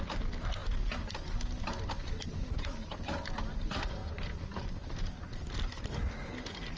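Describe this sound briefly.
Bicycle being ridden, heard from on the bike.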